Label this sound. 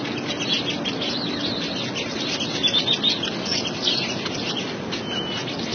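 weaver bird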